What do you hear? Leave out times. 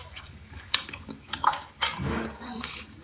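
Chopsticks and spoons clinking against dishes and a stone pot at a dining table: a few scattered clicks.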